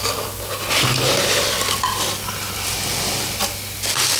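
A cardboard box being opened by hand and the plastic bubble wrap inside rustling and crinkling, with a few sharp clicks and crackles, the sharpest near the end.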